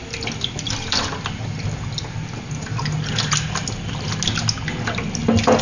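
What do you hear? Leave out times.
Water sloshing and splashing in a bowl as a hand stirs and rubs raw chicken feet to wash them, in uneven wet splashes with scattered clicks.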